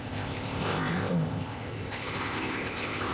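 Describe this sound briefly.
Unlimited 4400-class rock-racing cars' engines revving hard in repeated bursts as they climb over boulders.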